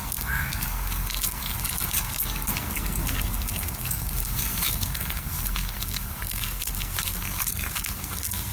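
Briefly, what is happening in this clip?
Border terrier eating beans: chewing, with a run of irregular crunchy clicks.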